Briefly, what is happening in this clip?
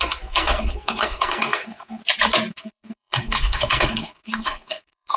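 Typing on a computer keyboard: faint keystrokes in quick runs, broken by short pauses.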